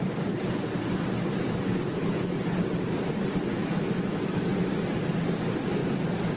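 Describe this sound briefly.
Steady, loud cabin noise of a Bell LongRanger helicopter in flight: its turboshaft engine and rotors running without letting up.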